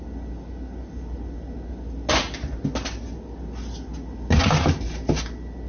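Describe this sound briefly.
Sharp clicks and taps of small toy-motor parts being handled.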